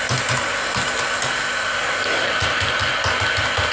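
Typing on a computer keyboard: a run of faint, irregularly spaced key clicks as a user name and password are entered.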